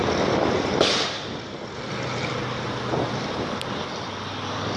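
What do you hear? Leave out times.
Sports cars driving down a race circuit's straight, their engines rising in pitch several times as cars accelerate past.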